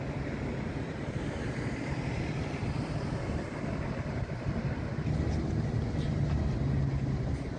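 Low, steady engine rumble from a motor vehicle, growing a little louder in the second half.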